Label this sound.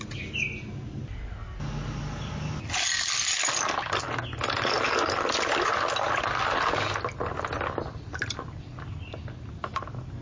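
seashells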